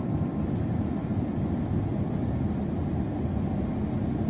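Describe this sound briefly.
A car being driven: steady rumble of road and engine noise heard from inside the cabin.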